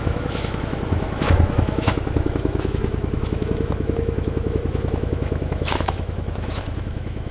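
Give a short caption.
Can-Am Defender HD10 UTV's V-twin engine running steadily.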